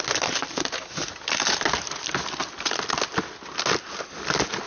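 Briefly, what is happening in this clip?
Hatchet chopping into a dead birch log.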